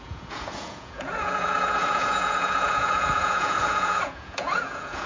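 Drill spindle cutting into a metal bracket held in a machine vice: a steady high whine sets in about half a second in, holds for about three seconds and stops suddenly, followed by a sharp click and a brief rising-then-falling squeak.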